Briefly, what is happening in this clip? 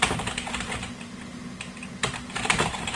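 Typing on a computer keyboard: quick runs of key clicks, with a pause between them.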